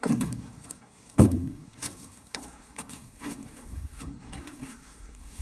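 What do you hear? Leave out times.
Thumps and knocks on an aluminum jon boat's hull as someone steps into it and moves about.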